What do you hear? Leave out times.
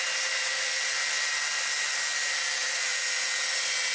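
Small angle grinder with a cut-off disc running and cutting into a stainless steel water pipe with a steady high whine.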